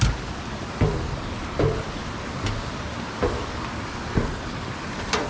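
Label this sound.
footsteps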